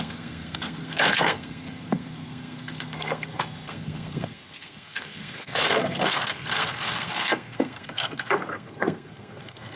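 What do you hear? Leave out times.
Steel tie-down chains clanking and rattling against metal and the trailer's wooden deck as they are handled and pulled loose, in several bursts of clatter.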